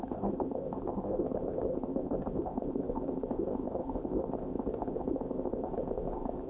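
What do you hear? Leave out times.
Steady, muffled underwater bubbling ambience: a dense stream of small bubbles with no sharp events or changes.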